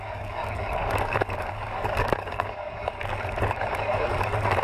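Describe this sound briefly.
Mountain bike rolling fast over a dry dirt and gravel trail, picked up by a bike-mounted camera: a steady rumble of tyres on dirt with the bike rattling over bumps and wind rushing over the microphone.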